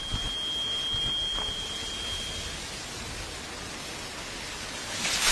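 Steady hiss of noise, with a thin high whistle held for about two seconds near the start and a short rising rush of noise near the end.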